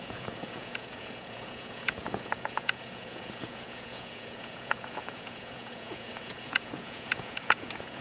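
Irregular light clicks and taps from a pug puppy play-biting and scrambling against a hand on a leather sofa, with quick runs of clicks about two seconds in and again near the end, over a faint steady hum.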